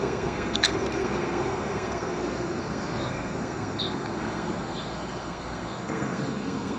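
Outdoor ambience: insects chirping steadily over a low background hum, with a few short high chirps and one sharp click about half a second in.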